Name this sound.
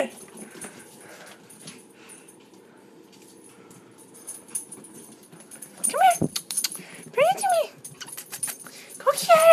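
dog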